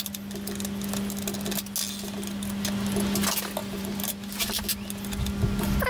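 Small steel parts of a switch bracket clicking and clinking as they are handled and fitted by hand onto a faceting machine's mast, over a steady low hum. A brief squeak near the end.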